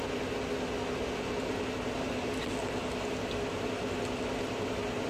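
Steady hum of a running room appliance, with a single light knock about halfway through.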